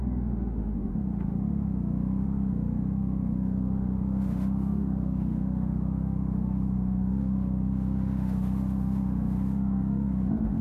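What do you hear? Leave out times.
2023 Yamaha MT-09's inline three-cylinder engine through a LeoVince LV Race full exhaust, running at a steady engine speed.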